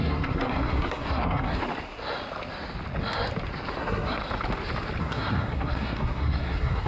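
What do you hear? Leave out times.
Mountain bike descending a rough trail at speed: wind buffeting the microphone over the rumble of tyres on dirt, with short knocks and rattles from the bike.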